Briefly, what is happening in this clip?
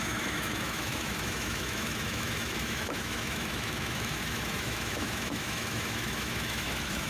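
2010 Toyota Tacoma engine idling steadily.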